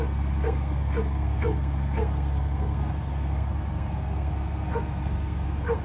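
A dog barking: a quick run of five short barks, about two a second, then two more barks near the end, over a steady low rumble.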